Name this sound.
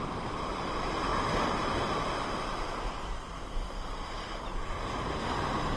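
ocean waves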